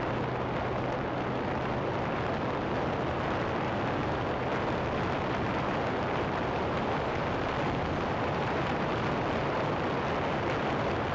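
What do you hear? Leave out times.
Mercury Cougar driving at a steady speed, heard from its bonnet: wind rushing over the microphone with the engine's steady drone underneath.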